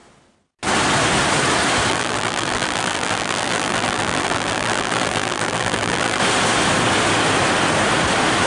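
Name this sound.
rain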